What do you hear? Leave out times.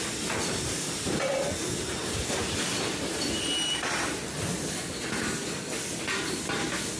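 Rickshaw factory workshop noise: a steady hiss with scattered metallic clanks and knocks.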